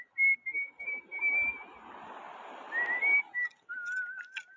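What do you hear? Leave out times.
A person whistling a slow tune, mostly holding wavering notes at one pitch.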